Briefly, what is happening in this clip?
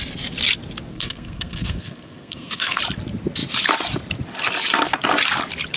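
Shallow tide-pool water splashing and dripping as metal tongs dip in and scoop out sea snails, with irregular short splashes and sharp clicks.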